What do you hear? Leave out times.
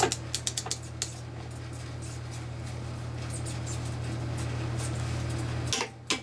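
A torque wrench ratcheting a spindle nut on an axle spindle in scattered short metallic clicks, with the nut being brought up to 50 foot-pounds to seat the wheel bearings. A steady low hum runs underneath.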